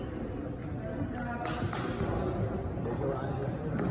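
Spectators chattering in an echoing sports hall during a floorball penalty shot, with a few light clicks about one and a half seconds in and a sharp knock near the end as the shooter reaches the goalkeeper.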